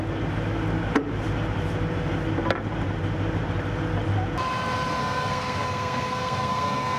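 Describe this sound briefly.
AAV7 amphibious assault vehicles running. First, the low, steady engine drone of a vehicle swimming at sea.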